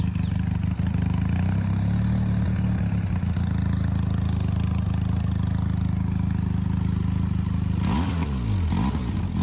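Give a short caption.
Benelli TRK 502X's parallel-twin engine idling steadily through its stock silencer.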